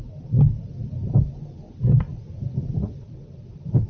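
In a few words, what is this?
car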